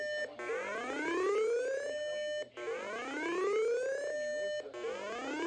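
Emergency alert siren tone heard through the speaker of a Uniden BC370CRS radio, signalling a severe thunderstorm warning on FM radio. It is a loud rising whoop that climbs for about a second and a half, holds for a moment, breaks off and starts again, about every two seconds.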